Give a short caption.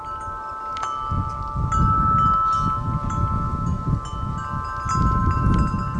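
Metal tube wind chimes ringing in the breeze: several overlapping tones that hang on, freshly struck at irregular moments, with a low rumble coming and going underneath.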